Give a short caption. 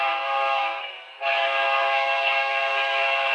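Multi-chime air horn of an approaching Ferromex diesel locomotive sounding a series of blasts: two long, a short and a long, the standard grade-crossing warning.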